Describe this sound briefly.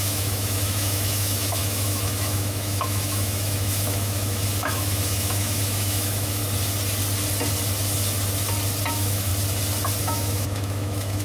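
Sliced onions sizzling as they brown in a frying pan.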